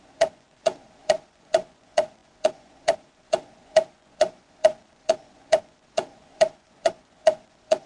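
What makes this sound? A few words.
ticking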